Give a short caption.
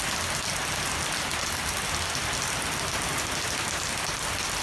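Heavy rain falling steadily on a wooden deck and leafy garden plants, with water streaming off the edge of a thatched roof.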